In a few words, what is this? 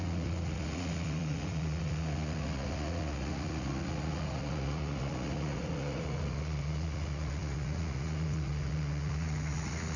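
boat motor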